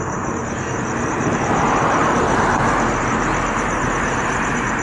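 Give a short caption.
Crickets chirping in a steady, high pulsing trill.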